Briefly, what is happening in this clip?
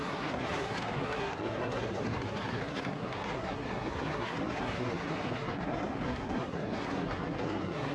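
Wind rushing over the microphone, a steady loud buffeting from the speed of a downhill bicycle ride.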